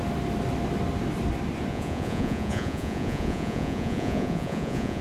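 EP2D electric multiple unit running between stations, heard from inside the carriage: a steady rumble of wheels and running gear with a constant thin hum over it, and a faint brief squeal about three seconds in.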